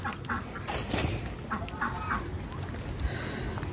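Farmyard poultry calling, chickens and ducks giving short, repeated clucks and quacks, with a brief rush of noise about a second in.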